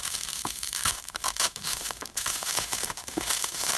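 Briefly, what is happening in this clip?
Bubble wrap being crinkled and pulled open by hand to unwrap a small plastic toy.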